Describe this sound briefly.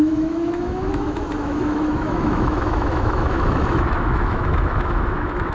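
Dualtron Thunder 2 electric scooter pulling away from a stop.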